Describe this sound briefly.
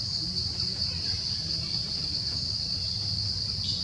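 Steady high-pitched drone of insects, with scattered short bird chirps over it and a low steady rumble underneath.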